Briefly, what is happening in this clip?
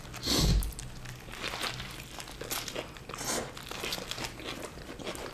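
Close-miked bites and chewing of hamburgers, with crunches and the paper wrappers crinkling.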